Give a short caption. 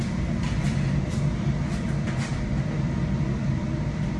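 Steady low machine hum, with a few faint clicks and knocks over it.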